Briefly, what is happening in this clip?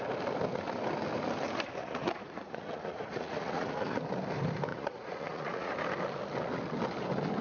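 Skateboard wheels rolling on pavement, broken by sharp clacks of the board popping and landing.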